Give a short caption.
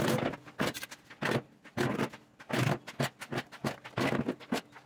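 Dishes washed by hand in a sink: plastic bowls and kitchenware knocking and clattering at irregular moments, with sponge scrubbing and the tap running at times.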